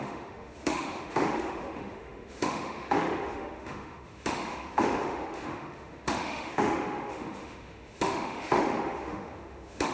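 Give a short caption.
Tennis wall practice.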